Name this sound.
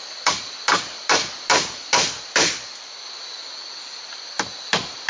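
wood chopping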